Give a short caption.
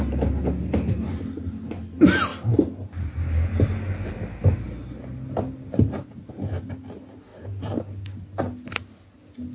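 Scattered clicks, knocks and rubbing of plastic interior trim and cable as a reversing-camera wire is tucked under the car's roof headliner and pillar trim with a small hand tool, over a faint low hum.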